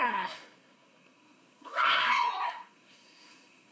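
A toddler squealing twice: a short call falling in pitch at the very start, then a longer, higher squeal about two seconds in.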